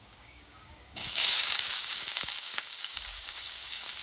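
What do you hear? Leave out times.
Chopped red onion and green chilies frying in hot coconut oil in a nonstick pan.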